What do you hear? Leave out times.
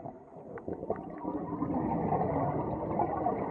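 Underwater sound picked up through a camera housing.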